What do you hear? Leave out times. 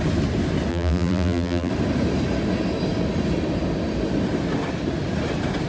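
Freight train cars rolling past close by: a loud, steady rumble of steel wheels on the rails with the clickety-clack of wheels over rail joints.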